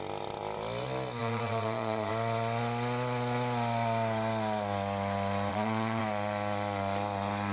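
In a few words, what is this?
chainsaw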